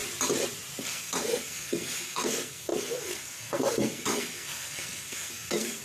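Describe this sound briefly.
Meat frying in a metal wok with a steady sizzle.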